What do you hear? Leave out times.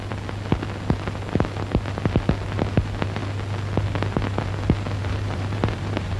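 Soundtrack noise from an old film print.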